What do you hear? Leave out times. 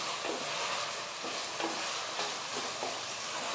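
Onions, tomatoes and herbs sautéing in oil in a stainless steel pot, sizzling steadily.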